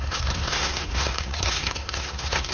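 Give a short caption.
A pot of pork-bone broth heating toward the boil, crackling and hissing unevenly, the sound of a pot of liquid coming up to heat. A low steady hum runs underneath.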